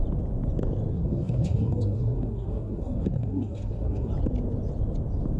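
Outdoor court ambience: a steady low rumble, with birds chirping and calling, and a few faint knocks from tennis racket strikes in the rally.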